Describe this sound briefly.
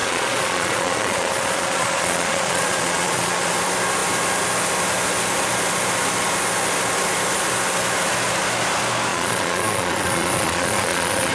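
Kohler 125RZG generator set's GM 8.1-litre V8 natural gas engine running steadily at constant speed, with the rush of its spinning radiator fan.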